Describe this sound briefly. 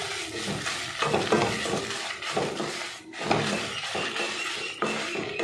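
Wooden spatula stirring coriander seeds, cumin, fenugreek and dried red chillies as they roast in a little oil in a nonstick kadai. The seeds rattle and scrape against the pan in repeated, irregular stirring strokes.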